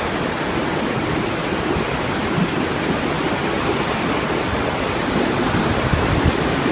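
Steady rush of wind and surf, a constant noise with no distinct events.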